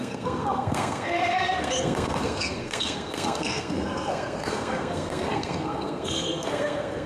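Badminton rally in a sports hall: rackets hitting the shuttlecock with sharp cracks, and court shoes squeaking on the floor. Voices sound in the background.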